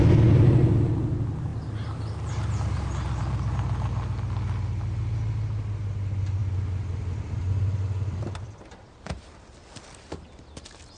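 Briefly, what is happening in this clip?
Large SUV engine running low and steady as the vehicle rolls in and stops.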